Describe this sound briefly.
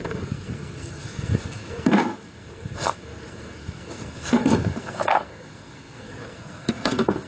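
Mud-coated plastic toy animals being handled and set down in a tray: scattered irregular wet taps, knocks and squelches.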